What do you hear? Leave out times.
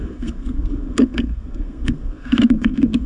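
Flathead screwdriver prying and twisting at a small metal crimp clamp on a gear shift knob: many irregular metallic clicks and short scrapes as the tip slips and catches on the clamp.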